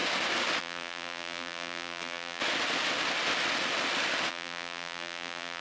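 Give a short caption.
Fireworks giving off a dense, steady crackling hiss of many small pops merged together.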